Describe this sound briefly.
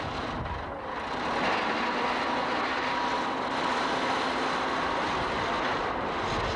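Case 850B crawler dozer's diesel engine running steadily as the machine works a dirt pile, with a steady tone riding over the engine noise.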